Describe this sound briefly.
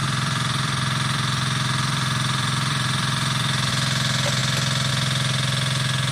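An engine running steadily at one even speed, a constant drone that does not rise or fall.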